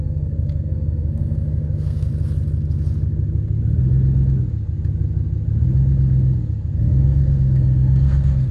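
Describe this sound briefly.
Off-road vehicle's engine running steadily as it crawls a rough trail.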